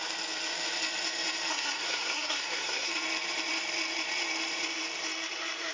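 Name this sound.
scroll saw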